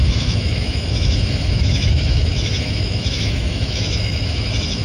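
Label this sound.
insects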